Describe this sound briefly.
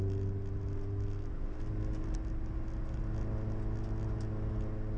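Rally car engine heard from inside the stripped cabin, driven at a touring pace.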